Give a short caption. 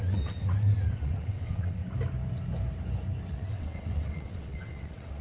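Motorboat engine running with a low rumble.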